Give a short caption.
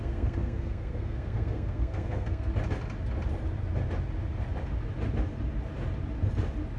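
Tram running at speed on forest track, heard from inside the vehicle: a steady rumble of wheels on rail.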